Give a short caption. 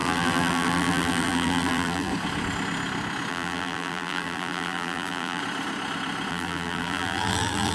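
Kubota M6040SU tractor's diesel engine running steadily under load as it pulls a disc plough through the field.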